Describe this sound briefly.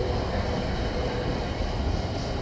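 Container freight train wagons rolling past on the near track, a steady rumble of wheels on rail.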